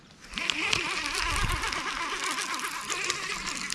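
Baitcasting reel whirring for about three and a half seconds, starting and stopping abruptly.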